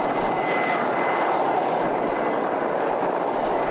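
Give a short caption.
Mi-2 helicopter running steadily.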